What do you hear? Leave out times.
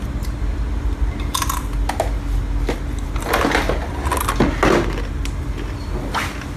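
Someone eating crunchy snacks close to the microphone.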